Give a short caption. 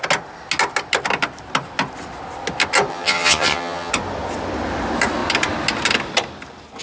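Ratchet wrench clicking in several runs of rapid clicks with short pauses between, as it tightens the nuts that hold a taillight assembly on its studs.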